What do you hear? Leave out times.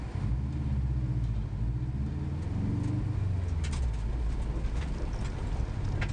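Car engine heard from inside the cabin while driven hard on a dirt course.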